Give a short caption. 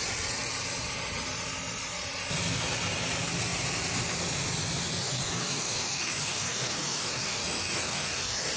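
Pressure washer jet spraying water at high pressure inside a metal kitchen exhaust duct: a steady hiss, with a faint low hum underneath at times.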